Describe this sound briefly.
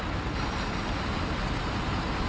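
Steady street-level engine noise, an even rumble with a hiss over it. No single event stands out.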